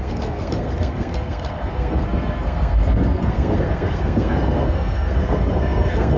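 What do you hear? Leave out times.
Lone EMD SD70ACu diesel locomotive hauling a grain train, its engine making a deep, steady rumble that grows louder as it approaches and draws level.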